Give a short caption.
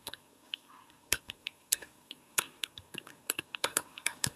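Typing on a computer keyboard.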